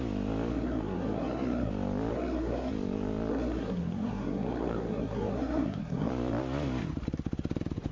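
2006 Yamaha 250 dirt bike engine revving hard up and down in repeated surges on a steep hill climb. About three-quarters of the way in, the steady note breaks into a slow, uneven chugging as the engine bogs down at low revs on the steep face.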